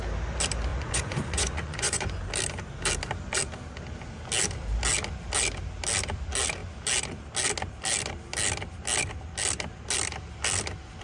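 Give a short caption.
Small hand ratchet clicking as it drives a plastic trim screw in by hand.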